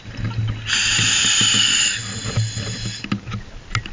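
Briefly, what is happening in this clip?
Scuba diver's open-circuit regulator breathing underwater.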